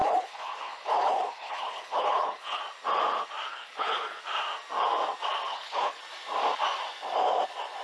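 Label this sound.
breathing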